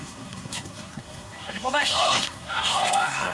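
Shouting voices from players or spectators across an outdoor soccer field: two calls in the second half, over faint scattered clicks and taps.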